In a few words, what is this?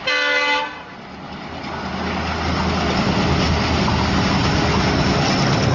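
train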